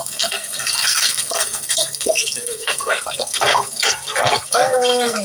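Irregular light clicks and clinks of a fork against a metal pot and a ceramic plate as pieces of fried fish are lifted out one by one, with a short vocal sound about four and a half seconds in.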